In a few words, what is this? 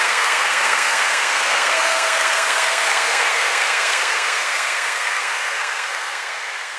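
applause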